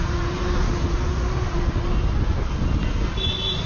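Wind rushing on the action camera's microphone, with tyre and road noise, as a fat bike is ridden fast along a wet road among traffic. A faint steady tone sounds through the first half, and a brief high squeal comes near the end.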